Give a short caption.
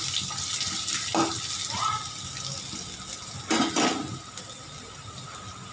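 Cumin seeds, garlic, ginger and green chilli sizzling in hot ghee in a metal kadai while a spoon stirs them, scraping and clicking against the pan.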